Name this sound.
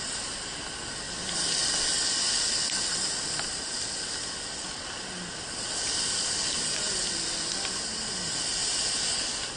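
tyres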